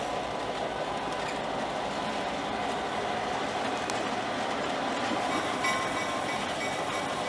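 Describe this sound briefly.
Norfolk Southern diesel locomotive running steadily as it rolls slowly past.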